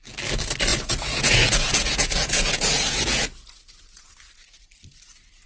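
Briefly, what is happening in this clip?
Velcro (hook-and-loop) strips being peeled slowly apart, a crisp crackling rip.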